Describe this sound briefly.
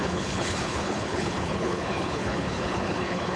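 Crude oil tank cars of a freight train rolling past on steel wheels and rail: a loud, steady running noise.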